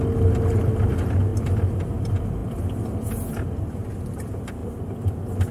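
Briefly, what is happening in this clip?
Car engine and road noise heard inside the cabin while driving up a narrow uphill road: a steady low rumble, with the engine note slowly rising and falling.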